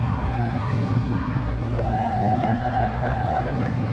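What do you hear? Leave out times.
Engines of a line of classic cars running steadily at low speed as they pass, over the chatter of a roadside crowd.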